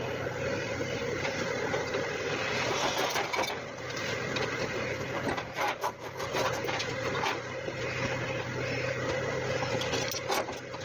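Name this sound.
metal handling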